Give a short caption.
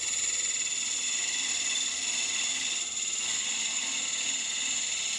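Parting tool cutting a tenon into spinning eucalyptus on a wood lathe. The lathe runs with a steady hum.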